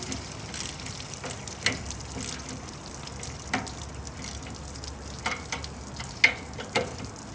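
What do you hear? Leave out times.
Socket ratchet wrench tightening the bolts of an Edwards & Cromwell C-2 pipe patch clamp: scattered sharp metal clicks and clacks, over a steady hiss of water still leaking from the pipe under the clamp.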